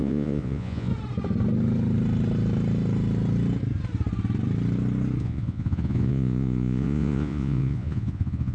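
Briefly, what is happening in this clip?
Quad bike (ATV) engine running steadily.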